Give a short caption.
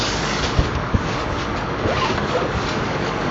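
A zipper pulled in several short strokes, over a steady hiss of surf and wind.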